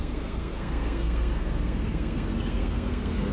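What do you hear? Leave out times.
Heavy diesel coach engine running under street traffic.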